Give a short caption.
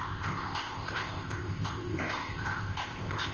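Table tennis rally.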